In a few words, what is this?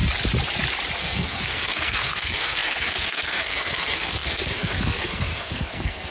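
stream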